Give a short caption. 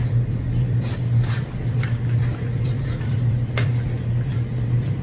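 Mouth sounds of someone chewing french fries: soft, scattered wet clicks, over a steady low hum.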